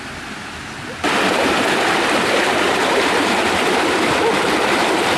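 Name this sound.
stream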